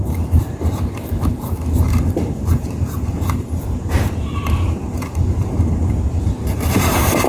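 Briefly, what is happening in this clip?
Light scratching and tapping of a paintbrush on a plastic toy figure.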